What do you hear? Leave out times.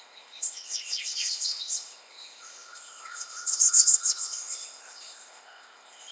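Hands rubbing and squishing a wet spice marinade into raw chicken pieces.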